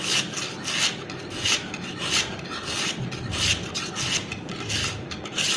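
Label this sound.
knife sharpening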